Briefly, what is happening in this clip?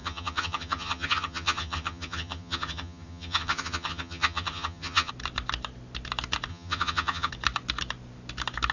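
Fast typing on a mechanical keyboard with Cap yellow linear switches under PBT keycaps: a dense run of key clicks with short pauses. The sound alternates between the factory-lubed stock switches and the same switches hand-lubed with Krytox 205g0 and fitted with switch films.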